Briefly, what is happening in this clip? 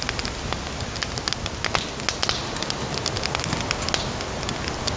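Wood fire crackling in a stove.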